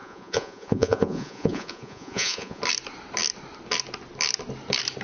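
Ratcheting screwdriver driving a small screw into a rifle's trigger assembly: a few handling knocks, then a run of ratchet clicks about twice a second from about halfway through as the screw is tightened.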